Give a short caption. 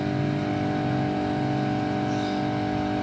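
Steady machine hum made of several fixed tones, unchanging throughout.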